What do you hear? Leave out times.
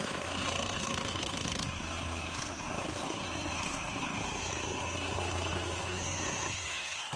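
A loud engine running steadily with a thin high whine.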